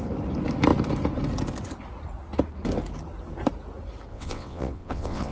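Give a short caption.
Quad roller skates on an asphalt path: faint rolling with a few scattered, sharp clicks and knocks.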